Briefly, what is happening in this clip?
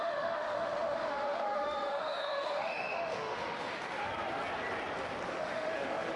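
Live basketball game in an arena: a ball dribbling on the hardwood court amid the steady chatter and shouts of the crowd, echoing in the large hall.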